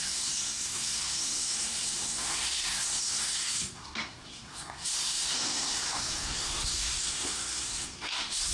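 A foam mattress cleaning machine hissing steadily as its hose wand works over the foam. It cuts out for about a second around three and a half seconds in and again briefly near the end, with a few low thumps at the close.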